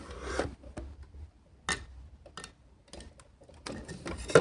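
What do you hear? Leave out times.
Handling noise as the opened projector and the phone are moved about.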